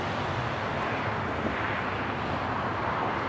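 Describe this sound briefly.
Airbus A340-313 jet airliner with four CFM56 engines, heard from a distance as it touches down and rolls out along the runway.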